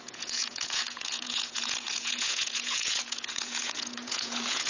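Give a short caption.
A foil hockey-card pack being torn open and crinkled by hand.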